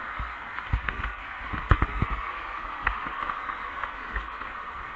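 Wind buffeting the microphone of a bicycle-mounted camera while riding, heard as irregular low thumps, the strongest about two seconds in, over a steady hiss of traffic and road noise.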